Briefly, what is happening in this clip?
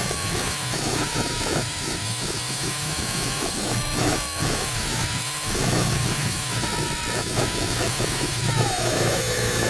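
Corded electric drill spinning a sanding disc against a truck door, grinding down cured two-part epoxy filler in old mirror-mount holes. A loud, steady motor whine with the hiss of the abrasive on the door.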